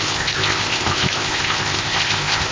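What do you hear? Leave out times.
Subaru XV on a rough gravel mountain track: steady tyre and road noise with many sharp ticks of loose stones.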